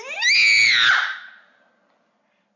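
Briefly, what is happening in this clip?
A child screaming.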